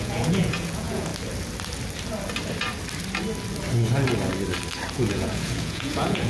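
Frozen pork belly slices sizzling as they fry on a foil-lined pan, with short clicks of metal tongs against the pan and foil as the slices are moved.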